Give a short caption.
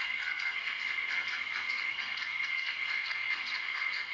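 Steady, loud hiss with a fine fast flutter in it, from a sound-fitted model steam locomotive's speaker.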